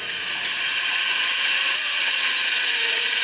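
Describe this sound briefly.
A handful of sharp metallic clinks with a short ring.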